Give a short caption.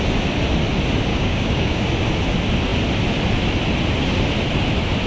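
The swollen, silt-laden Panjshir River rushing through rapids at high flow: a steady, unbroken rush of churning whitewater.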